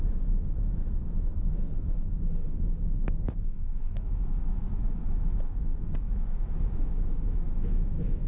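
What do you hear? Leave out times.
Steady low rumble of engine and road noise inside a truck cab at highway speed.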